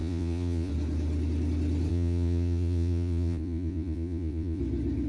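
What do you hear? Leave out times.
A 2019 Ford Mustang GT's 5.0-litre DOHC V8 idling loud and deep through open longtube headers with no catalytic converters.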